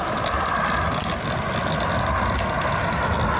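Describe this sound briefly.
Electric scooter towing a loaded folding wagon over a paved path: the wagon's wheels rolling and rattling, with scattered clicks over a low rumble.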